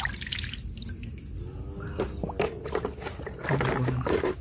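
Hands squelching and scraping through wet mud and shallow water while digging out clams, with scattered clicks and one sharp click about two and a half seconds in.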